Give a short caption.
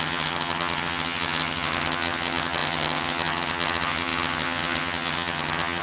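Road traffic on a wet street in the rain: a steady hiss of tyres on wet tarmac over the low diesel running of passing double-decker buses.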